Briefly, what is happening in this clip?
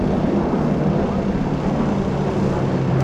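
Piston engines of World War II-era propeller warplanes flying past, a steady droning with a slowly shifting pitch.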